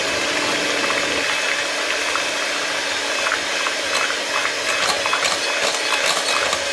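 Electric hand mixer running, its wire beaters whipping instant cream mix and cold milk in a glass bowl. The motor speeds up just at the start, then holds a steady whirr with scattered clicks of the beaters.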